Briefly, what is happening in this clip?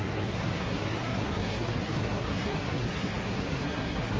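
Steady rush of a shallow river flowing over rocks, an even, unchanging wash of water noise.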